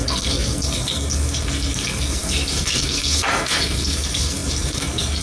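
Hot ghee hissing quietly in a brass wok on a gas burner, over a low steady hum, with two sharp clicks close together about three and a half seconds in.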